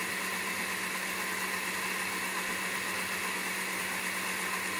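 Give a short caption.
Countertop blender motor running steadily while emulsifying Caesar dressing as olive oil is drizzled in through the lid.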